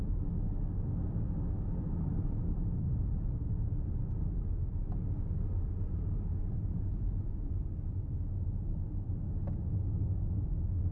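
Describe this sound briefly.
Car driving along a road, heard from inside the cabin: a steady low rumble of engine and tyre noise with a faint hum.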